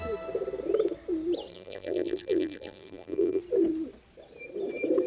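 Domestic pigeons cooing over and over in low, falling calls. Higher chirps and a quick trill join in about two seconds in.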